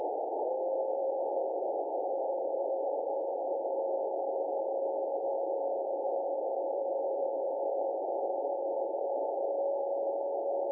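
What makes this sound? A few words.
radio beacon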